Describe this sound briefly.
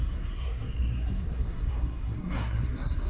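Small birds chirping in short high calls over a steady low background rumble.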